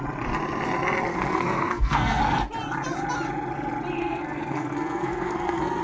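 Rottweiler growling in a long, drawn-out grumble of protest while its nails are being clipped, with a short break about a third of the way through.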